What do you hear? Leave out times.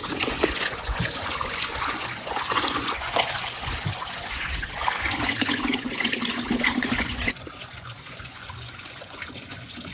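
Water splashing and trickling as apricots are washed by hand in a basin of water, with water poured in over them.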